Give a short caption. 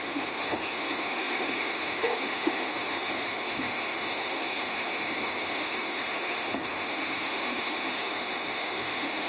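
Steady high-pitched hiss of an automatic tissue case-packing line's machinery running.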